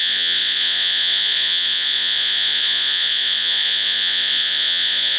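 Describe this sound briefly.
Steady chorus of insects, a constant high-pitched drone that never pauses.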